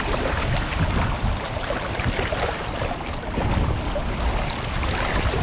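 Wind buffeting the microphone in a gusty low rumble, over a steady rush of sea water.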